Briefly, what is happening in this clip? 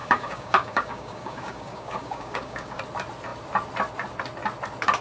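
Pen working on paper laid on a hard tabletop: a long run of irregular light ticks and taps in clusters, over a faint steady hum.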